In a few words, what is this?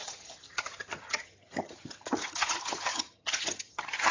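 card packs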